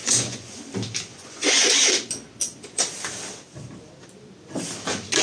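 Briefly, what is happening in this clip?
Catpower 4226 cordless impact tool boring a hole in an old wooden beam with a 22 mm Bosch Self Cut spade bit.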